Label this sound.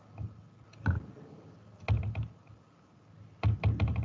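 desk clicks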